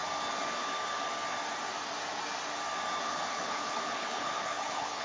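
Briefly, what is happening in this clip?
Hand-held hair dryer blowing steadily, with a thin whine over the rush of air.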